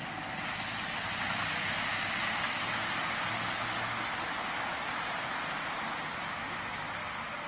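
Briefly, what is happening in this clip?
Cars driving along a flooded road, tyres hissing through the floodwater with low engine hum.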